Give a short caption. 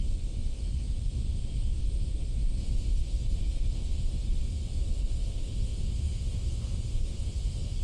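Outdoor ambience: a steady low wind rumble on the microphone under a constant high-pitched drone of insects.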